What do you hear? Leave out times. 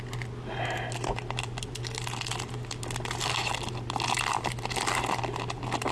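A baseball card pack's wrapper torn open and crinkled by hand.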